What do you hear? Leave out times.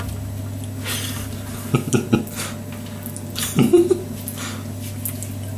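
A cat's paws knocking against a window pane.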